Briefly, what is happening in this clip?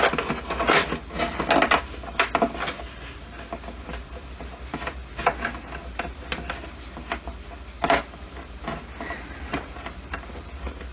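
Handling noise from a DeArmond Rhythm Chief pickup's cable and its small thumbwheel control unit being worked into an archtop guitar's f-hole.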